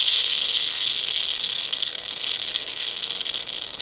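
CD V-700 Geiger counter clicking so fast that the clicks run together into a steady hiss. The hiss fades and thins into separate, sparser clicks from about halfway, as the count rate falls with distance from a person dosed with radioactive iodine-131.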